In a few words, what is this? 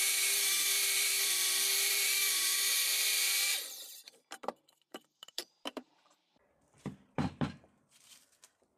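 mitre saw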